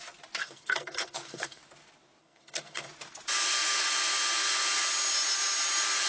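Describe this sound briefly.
Small wooden parts are handled and fitted, and a band clamp is drawn tight around a glued-up wooden box, giving scattered clicks, knocks and rubbing.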